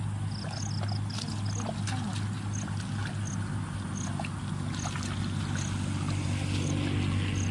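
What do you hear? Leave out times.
A steady low engine drone.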